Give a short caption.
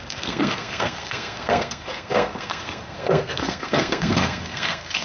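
Footsteps crunching and rustling over scattered debris and paper, with a string of irregular crunches and crackles.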